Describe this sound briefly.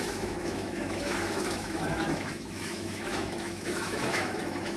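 Running water, a steady rushing splash.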